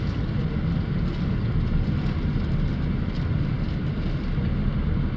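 Steady low rumble of heavy road traffic: car, van and scooter engines and tyres.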